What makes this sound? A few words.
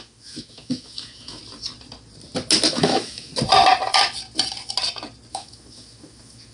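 coffee grinder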